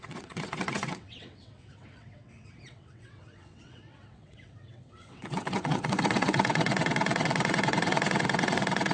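Black domestic sewing machine stitching a folded hem on a cotton sleeve, the needle running in rapid even strokes. A short burst of about a second comes first. After a pause of several seconds, a longer run of about four seconds follows at a steady fast speed.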